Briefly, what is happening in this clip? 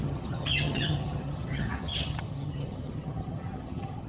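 Rose-ringed parakeets giving harsh, screeching squawks in short groups of one to three.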